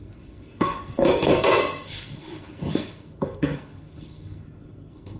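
A small steel measuring cup clinking and knocking against a bowl and spoon as gram flour is tipped out of it: a loud cluster of clinks about a second in, then a few lighter single taps.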